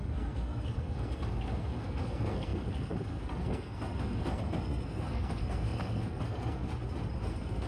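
Kurobe Gorge Railway narrow-gauge torokko train, heard from on board an open-sided car, running slowly with a steady low rumble and many clanks and clicks from the wheels and couplings. The sound cuts in suddenly less than half a second in.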